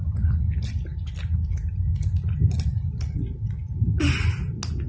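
Plastic food wrapping crackling and clicking as hands open and handle a rice packet and a plastic sambal sachet, with a longer rustle about four seconds in, over a low steady hum.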